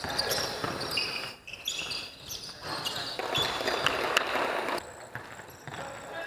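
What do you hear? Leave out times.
Live sound of a basketball game in a sports hall: the ball bouncing on the court while players shout and call out indistinctly.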